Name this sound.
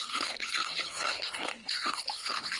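ice chewing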